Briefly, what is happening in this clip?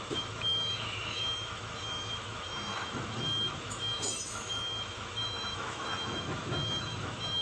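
Mitsubishi Fuso truck's diesel engine idling steadily, heard from inside the cab, with a few light knocks and no clicking left from the freshly adjusted clutch.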